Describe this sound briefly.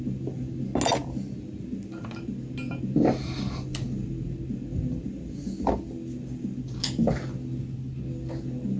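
Light metallic clinks and a short scrape as a small ultrasonic probe is moved and set down on a steel welded test plate.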